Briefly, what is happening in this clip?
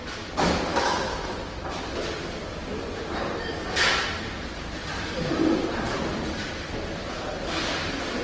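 Background chatter of several people.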